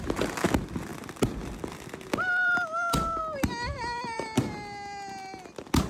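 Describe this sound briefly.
Fireworks and firecrackers going off: a steady scatter of sharp bangs and pops.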